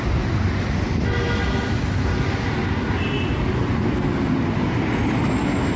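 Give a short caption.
Steady road-traffic rumble heard from a moving vehicle.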